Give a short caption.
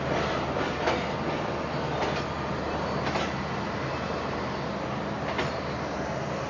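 Pakistan Railways passenger coach rolling slowly, heard from its open door: a steady low hum.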